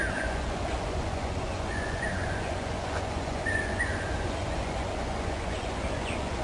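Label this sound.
bird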